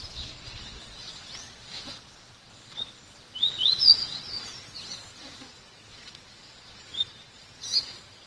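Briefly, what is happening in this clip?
A papa-capim, a Sporophila seedeater, singing in short bursts of high, quick chirps and trills.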